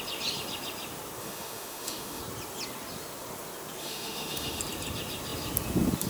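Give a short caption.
Small songbirds calling: two short rapid trills.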